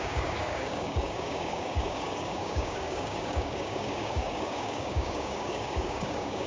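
Steady rush of flowing river water, with faint low thumps at an even pace, a little more than one a second.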